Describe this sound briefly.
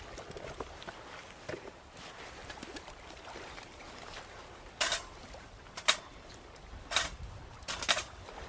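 Small waves lapping and trickling on a shoreline, a steady watery wash.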